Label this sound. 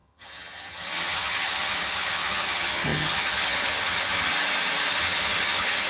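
drill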